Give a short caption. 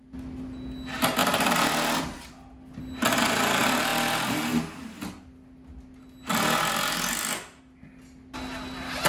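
A cordless power driver drives screws through a wooden stud into the wall framing.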